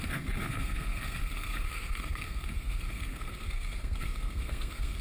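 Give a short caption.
Skis hissing and scraping over packed snow, with wind buffeting the microphone as a low rumble.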